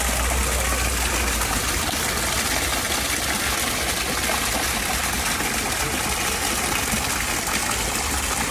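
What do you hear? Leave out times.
Steady rush of running water.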